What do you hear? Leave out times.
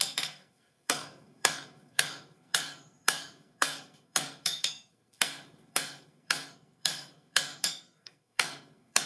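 Blacksmith's hand hammer striking a red-hot bar on the horn of an anvil to draw the stock out.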